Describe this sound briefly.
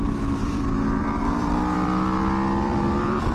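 2017 Aprilia Tuono V4 1100 Factory's V4 engine on full track pace, with an SC Project CR-T exhaust. The revs climb in steps through quick upshifts down the straights and drop with downshifts into the corners, over and over. Wind rushes on the microphone underneath.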